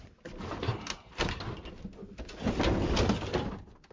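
Wooden boards and other junk being shifted and pulled out of a crowded pile, scraping and knocking against each other, loudest from about two and a half to three and a half seconds in.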